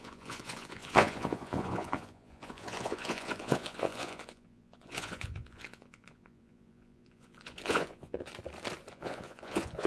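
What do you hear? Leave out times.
Cardboard laptop-box packaging being handled: flaps and inserts pulled and folded with irregular rustling, scraping and knocks, with short pauses.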